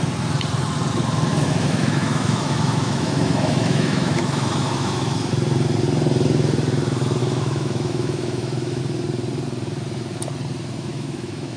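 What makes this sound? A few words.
vehicle engine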